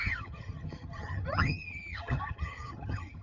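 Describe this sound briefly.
High-pitched screams from young people.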